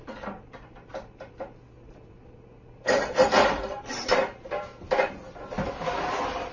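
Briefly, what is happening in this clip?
Standing-table parts being handled and fitted.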